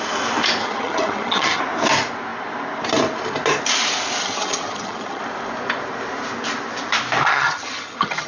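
Stainless-steel pressure cooker lid being unlocked, lifted off and handled: several sharp metal clicks and clanks, the loudest near the end, over a steady hiss of steam.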